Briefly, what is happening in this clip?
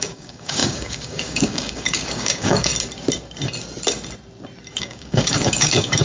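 Layers of packing tape being torn and peeled off a taped, plastic-wrapped cardboard parcel, with crinkling of the plastic. It comes in irregular bursts broken by short pauses.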